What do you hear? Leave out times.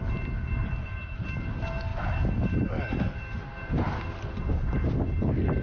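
Horn of an approaching Norfolk Southern freight locomotive sounding a steady, held chord of several tones, over a continuous low rumble.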